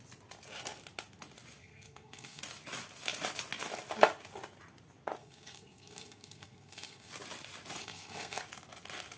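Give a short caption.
Kitchen knife sawing through the crisp fried breadcrumb crust of sausage-filled bread rolls with a crackling crunch.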